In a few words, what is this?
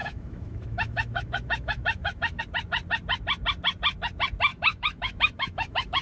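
dog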